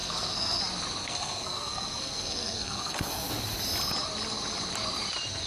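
Steady high insect drone, with short chattering calls coming and going a few times and one sharp click about two and a half seconds in.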